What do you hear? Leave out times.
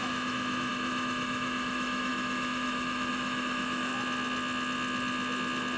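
CR926 common rail test bench running an injector test.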